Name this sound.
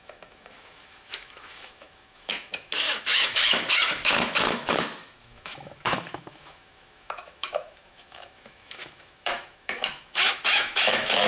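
impact driver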